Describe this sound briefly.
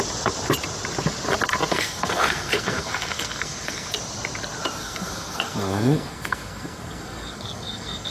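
Camera being handled and repositioned: scattered knocks and clicks of handling.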